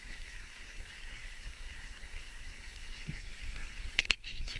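Electric RC model helicopter's rotor and motor whine running steadily, with wind rumbling on the microphone. Near the end the sound turns abruptly choppy, with sharp pulses and short drop-outs.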